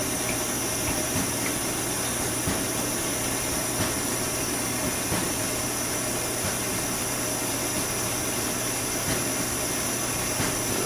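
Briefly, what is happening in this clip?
Steady hiss of a small propane torch burning with a thin blue flame, a chunk of ice and snow held in the flame to melt it.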